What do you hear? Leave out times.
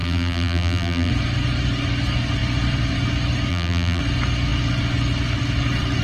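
Steady mechanical hum with an even hiss, unchanging throughout, with faint voices in the background now and then.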